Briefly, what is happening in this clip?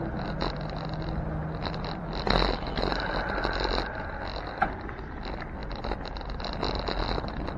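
City street traffic heard from a slowly rolling bicycle: an SUV's engine running just ahead, over a steady rumble of road noise.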